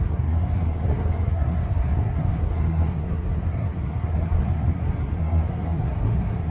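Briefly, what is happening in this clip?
Scania K310UB bus running at road speed, heard inside the passenger cabin: a steady low drone from its rear-mounted diesel engine and driveline.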